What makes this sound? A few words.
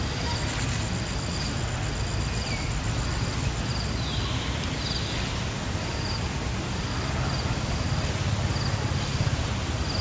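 insect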